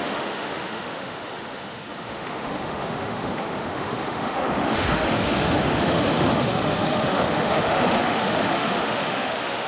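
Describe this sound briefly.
Small ocean waves washing up on a beach.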